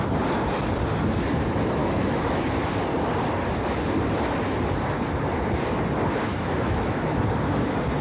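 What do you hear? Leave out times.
Steady roar of an uncontrolled oil-field well blowing out, mixed with the rush of high-pressure water jets sprayed onto it to cool the wellhead.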